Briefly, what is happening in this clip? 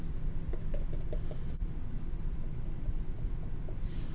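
Foam brush pouncing paint onto the bottom of a box.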